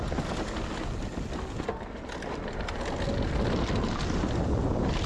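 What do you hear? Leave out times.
Specialized Turbo Levo electric mountain bike riding fast down a dirt trail: tyres on dirt and dry leaves, with many small knocks and rattles from the bike, under heavy wind noise on the microphone.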